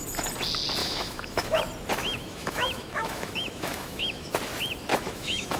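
A bird calling a short rising-and-falling chirp over and over, about two a second, starting about one and a half seconds in, over soft scuffing and footsteps in a farmyard.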